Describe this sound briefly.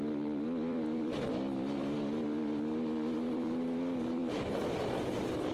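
Enduro motorcycle engine heard close from on board, its pitch climbing as it accelerates and dropping back several times as the rider shifts and brakes, over a steady rush of wind noise.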